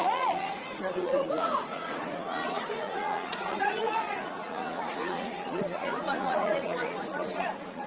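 Several voices calling and shouting at once across an outdoor rugby pitch, overlapping so that no words stand out.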